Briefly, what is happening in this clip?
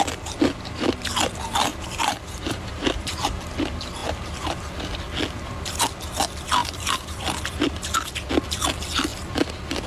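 A person biting off and crunching hard, clear icicle ice.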